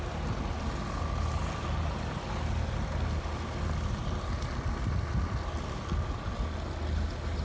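Inboard diesel engine of a small wooden fishing boat chugging steadily as the boat motors past at low speed, with a faint steady whine over it from about half a second in until near the end.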